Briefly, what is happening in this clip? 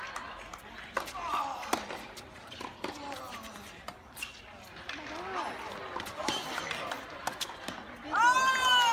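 Tennis balls bouncing and being hit on an outdoor hard court: sharp, irregular knocks, over the murmur of spectators' voices.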